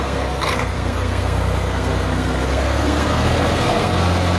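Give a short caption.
Massey Ferguson 260 tractor's diesel engine running hard under heavy load, straining to pull a loaded soil trolley stuck in soft ground. Its revs step up and down several times.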